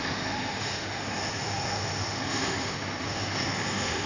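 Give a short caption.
Wood on a running lathe being cut with a turning tool: a continuous rasping scrape that swells and eases, over the lathe's steady motor hum.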